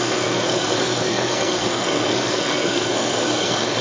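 Small turbine helicopter running on the ground with its rotor turning: a steady high turbine whine over a loud, even rush of engine and rotor noise.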